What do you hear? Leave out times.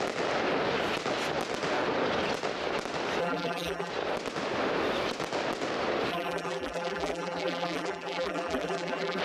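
Fireworks display: aerial shells bursting in a rapid, irregular series of sharp bangs, with a steady noise between them.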